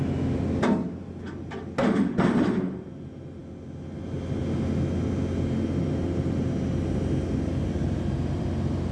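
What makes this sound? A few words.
pile driver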